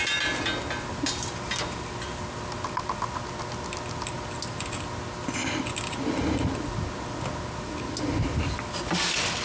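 Light clicks and rattles of multimeter test leads and metal alligator clips being handled and clipped onto a water heater's gas valve, with a cluster of clicks at the start, scattered single clicks after, and a short rustle near the end.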